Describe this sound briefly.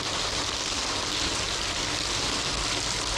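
Rain.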